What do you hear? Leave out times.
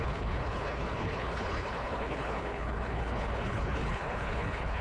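Farm loading machine's engine running continuously, its speed and pitch shifting up and down several times as it works.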